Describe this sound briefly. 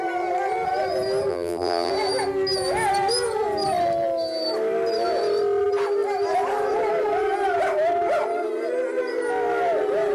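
A chorus of several wolves howling together, their long wavering howls overlapping at different pitches.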